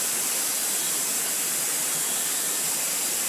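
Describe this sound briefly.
Steady, even hissing outdoor ambience with no distinct events, brightest in a high band.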